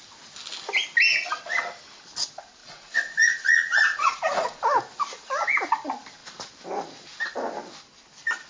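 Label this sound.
puppies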